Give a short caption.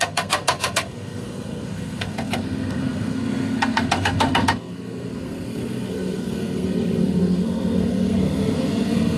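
Street traffic.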